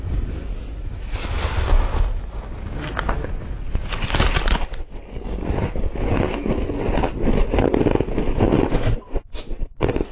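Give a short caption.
Shaved ice being bitten and chewed, a dense run of crisp crunches and crackles.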